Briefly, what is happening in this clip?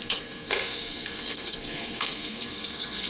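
Chopped garlic sizzling in hot oil in a pot, stirred with a wooden spatula that clicks and scrapes against the pan.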